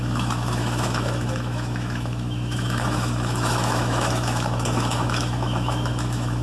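Plastic fish bag rustling and water spilling from it into an aquarium as a pangasius is released, with a crackle that grows louder about three seconds in, over a steady low hum.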